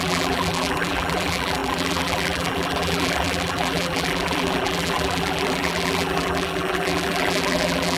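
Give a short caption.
Masterwood Atlas 5XL five-axis CNC machining centre running, its head and dust extraction making a steady rushing noise with a steady mid-pitched whine.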